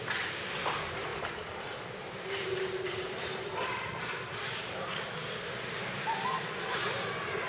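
Ice hockey game sounds in an indoor rink: skates scraping the ice, a few sharp clicks of sticks and puck, and faint distant shouting voices over a steady background noise.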